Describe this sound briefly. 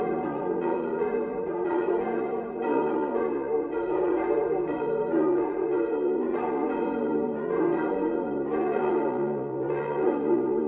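Four cast-iron church bells cast by Weule in 1949, struck notes d', f', g' and b', swinging in full peal, their strokes following one another in a continuous overlapping stream. Their strike notes sit out of line with one another, a badly distorted strike-tone line in the uploader's judgement, on bells the uploader expects to fail before long.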